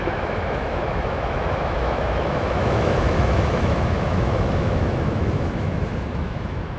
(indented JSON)
{
  "title": "Hualien City, Taiwan - at the seaside",
  "date": "2016-12-14 16:05:00",
  "description": "Waves sound, at the seaside, Distance from the waves\nZoom H2n MS+XY +Spatial Audio",
  "latitude": "23.98",
  "longitude": "121.62",
  "altitude": "9",
  "timezone": "GMT+1"
}